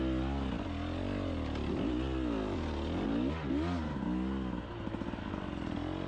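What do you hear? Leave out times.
Two-stroke dirt bike engine of a 2024 KTM 300 TBI revving up and down over and over under riding load, its pitch climbing and dropping with each blip of the throttle.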